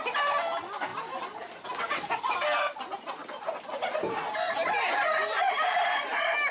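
Many caged roosters crowing over one another, with clucking between the crows; the calls overlap all through, with long drawn-out crows in the second half.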